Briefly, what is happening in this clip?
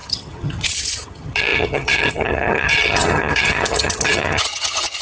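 Glass marbles rolling along a wooden wave track, rattling through its hollows and clicking against one another.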